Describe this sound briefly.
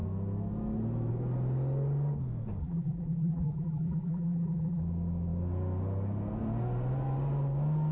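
Toyota GT86 drift car's engine heard from inside the cabin.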